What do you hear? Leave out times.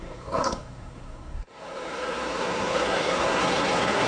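TIG welding arc on an aluminium frame.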